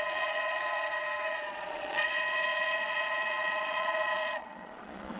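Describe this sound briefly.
BR Standard 'Britannia' class steam locomotive 70000 sounding its whistle in two long steady blasts.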